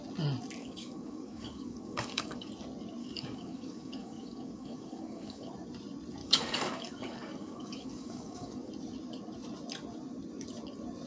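A person chewing a pork chop, with wet mouth and smacking sounds over a steady low hum. A few short clicks break in, and one sharp, loud click comes about six and a half seconds in.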